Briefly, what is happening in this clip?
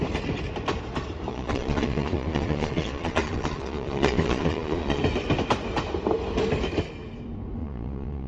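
Passenger cars rolling past with the clickety-clack of wheels over rail joints. After a break, a diesel locomotive runs at a low steady hum while its bell rings in even, repeated strokes.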